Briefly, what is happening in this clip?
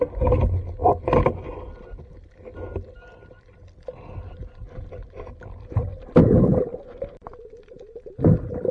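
Muffled underwater sound picked up by a camera in its waterproof housing.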